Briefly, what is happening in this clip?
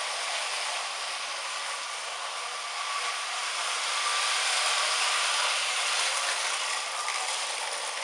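Lionel Standard Gauge #400E toy steam locomotive running on tinplate track: its electric motor and gears whir steadily as the wheels roll, the sound swelling and easing a little as it circles the oval.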